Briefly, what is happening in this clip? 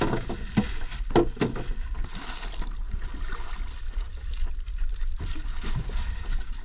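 Plastic shopping bag rustling and crinkling as a large fish is wrapped in it and handled, over a steady low rumble.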